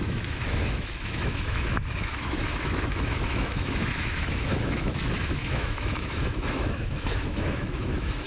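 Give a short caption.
Wind rushing over a GoPro's microphone while a hardtail mountain bike's tyres roll fast along a dirt singletrack, with frequent clicks and rattles from the bike over bumps.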